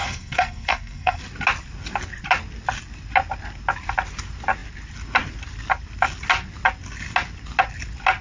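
Water buffalo grazing: a quick, irregular run of crisp clicks and snaps, two or three a second.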